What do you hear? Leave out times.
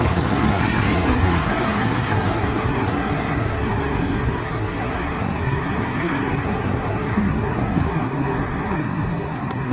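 Pakistan International Airlines Boeing 747's four jet engines at take-off power.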